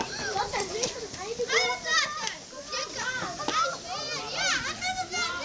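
Many children's voices chattering and calling out over one another, high-pitched and excited.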